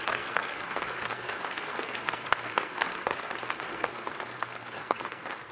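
Audience applauding, a dense patter of many hands clapping that fades near the end.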